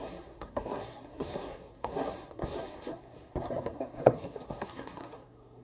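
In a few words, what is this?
paper folding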